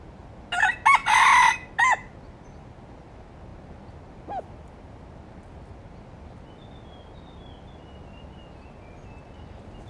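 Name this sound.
rooster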